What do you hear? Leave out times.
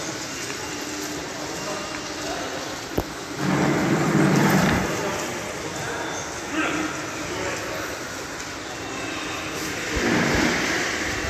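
Large indoor shopping-mall hall: a steady hum with scattered faint voices.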